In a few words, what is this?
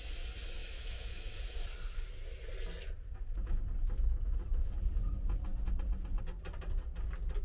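toilet flush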